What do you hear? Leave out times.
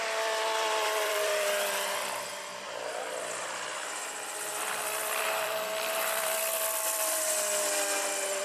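Large electric RC scale model BO-105 helicopter in flight: a steady whine from its drive, with the rotor blades' whoosh swelling and fading several times as it manoeuvres past.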